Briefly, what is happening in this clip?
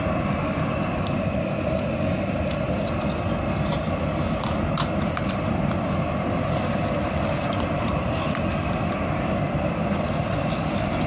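A crawfish boiling pot at a rolling boil over its burner, making a steady, unchanging roar with scattered faint ticks and pops.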